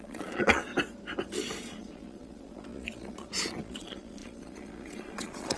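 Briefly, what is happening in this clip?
A person eating rice with chopsticks from a bowl: chewing and other mouth sounds close to the microphone.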